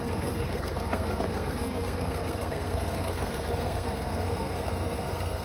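An engine running steadily, with a low hum and one short click about half a second in.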